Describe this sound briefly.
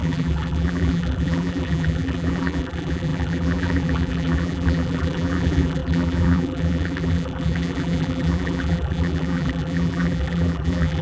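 Kubota DC-70Plus combine harvester's diesel engine running steadily as the machine cuts through standing rice, a loud low hum that swells and dips gently.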